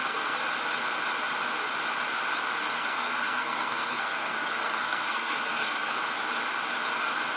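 Steady cockpit noise of a Cessna Citation twin-turbofan business jet in flight on approach, heard inside the cockpit: engine and airflow noise as an even, unchanging hiss.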